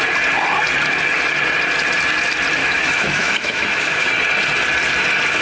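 Kitchen tap running steadily into a stainless steel sink while baby-bottle parts are rinsed under the stream, with a brief break about three and a half seconds in.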